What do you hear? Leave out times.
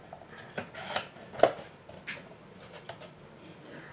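Hands handling a toy's cardboard box: scattered rustles, taps and clicks.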